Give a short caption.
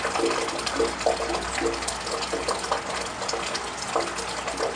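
Steady rain on a tiled roof, with many small drops ticking and dripping.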